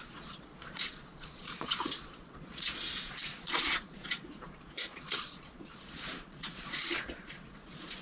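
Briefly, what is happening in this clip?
Spoons clinking and scraping irregularly on steel plates while two people eat rice and curry, with soft chewing.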